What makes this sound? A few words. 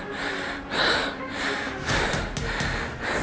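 breathing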